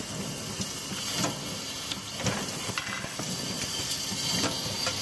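Automatic 5 mm glass-bulb assembling machine for fire sprinklers running: a steady mechanical noise over a low hum, with irregular clicks and clatter.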